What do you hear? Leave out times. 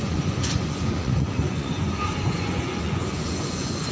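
Argo Cheribon train's executive and economy passenger coaches rolling past: a steady rumble of wheels on rails.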